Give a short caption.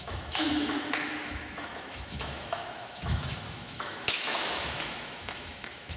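Table tennis rally: the ball clicking off rackets and bouncing on the table in an irregular series of sharp strikes, which stop just as the point ends.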